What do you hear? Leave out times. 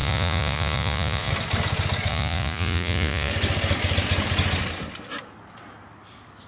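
BMW R100/7's air-cooled flat-twin boxer engine running steadily through its chrome exhaust.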